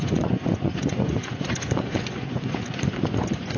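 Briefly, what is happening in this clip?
Cycle rickshaw rolling along a paved road: a continuous rumble with steady rattling and clicking from the rickshaw.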